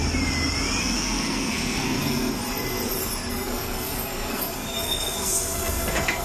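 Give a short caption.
City buses and trolleybuses in street traffic at a kerbside stop, running steadily, cut together from several clips.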